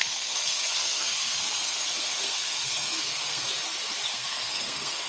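Steady outdoor background hiss with a few faint, short chirps scattered through it.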